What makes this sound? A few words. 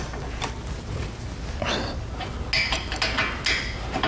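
wrench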